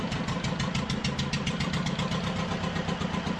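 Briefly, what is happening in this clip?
Fishing boat's engine idling steadily with a fast, even pulse.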